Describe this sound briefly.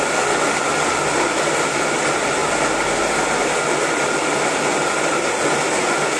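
Electric hand blender on a mini-chopper bowl running steadily at full speed, its blades chopping bread, garlic and basil into fresh breadcrumbs, with a steady whine over the motor noise.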